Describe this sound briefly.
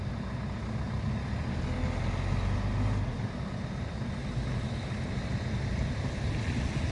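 Car driving, heard from inside the cabin.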